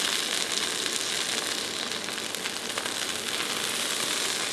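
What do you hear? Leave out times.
Duck breasts searing fat-side down in oil in a hot skillet: a loud, steady sizzle.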